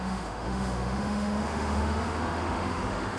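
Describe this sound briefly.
Old bus's diesel engine running steadily.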